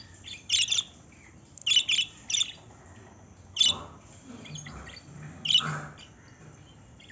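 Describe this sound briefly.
Budgerigars chirping and chattering in short, irregular high-pitched calls.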